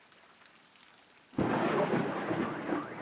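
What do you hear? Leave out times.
Steady rain falling on grass and pavement.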